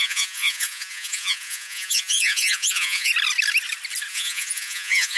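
Eating sounds from people eating rice with their fingers: a scatter of short, thin, wet clicks and squeaks of mouths and fingers, quieter for a moment about half a second in and busier in the second half.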